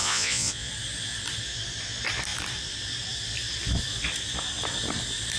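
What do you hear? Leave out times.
Steady high-pitched chorus of forest insects with scattered small clicks and rustles.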